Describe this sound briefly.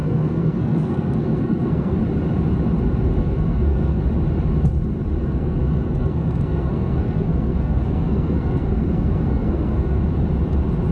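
Steady cabin noise inside an Airbus A330-300 on descent.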